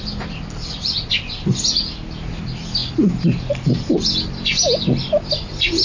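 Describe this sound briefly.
Small birds chirping repeatedly in the background.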